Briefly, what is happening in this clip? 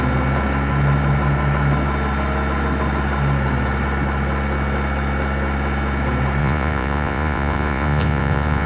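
Engine of a paragliding tow winch running steadily with a low hum during a tow.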